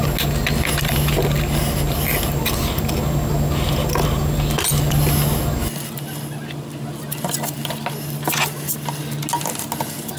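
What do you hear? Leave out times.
Gloved hands handling and fitting together the walls of a small white mold box, with scattered small clicks and taps.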